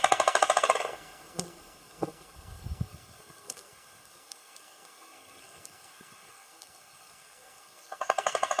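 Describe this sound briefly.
Woodpecker drumming on a dead tree.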